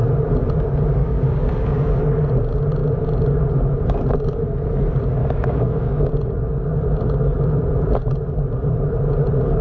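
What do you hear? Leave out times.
Steady wind and road rumble on a camera carried on a moving bicycle, loud and unbroken.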